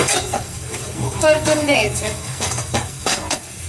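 Flat steel spatula scraping and clinking against a kadhai while stirring a thick masala paste as it fries, with a low sizzle. Sharp clinks come near the start and again about three and a half seconds in.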